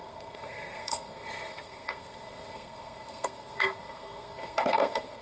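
Injector retaining clips and fuel injectors clicking into a Mini Cooper S R53 fuel rail: a few single sharp clicks, then a quick cluster of clicks about four and a half seconds in, the loudest.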